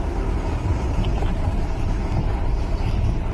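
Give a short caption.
Steady low engine and drivetrain rumble heard from inside the cab of an off-road 4x4 crawling over a rocky, stony riverbed track, with occasional knocks as the tyres go over stones.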